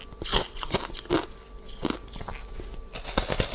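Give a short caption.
Haoqi crunchy foam block ice, thickly coated in matcha powder, chewed close to a clip-on microphone.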